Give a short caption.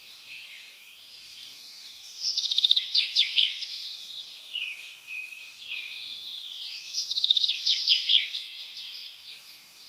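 Songbird singing.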